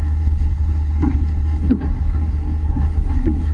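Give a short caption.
Fishing boat's engine running steadily, a constant low drone with a steady hum over it, and scattered short knocks.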